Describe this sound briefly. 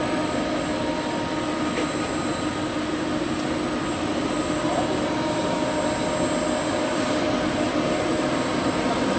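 Friction stir welding equipment running steadily: a constant machine hum with a steady whine over a noisy bed, unchanging throughout.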